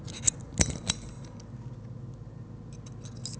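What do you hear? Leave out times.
A stapler being loaded with staples: small metal scrapes and rattles, with about nine sharp snapping clicks scattered through, over a low steady hum.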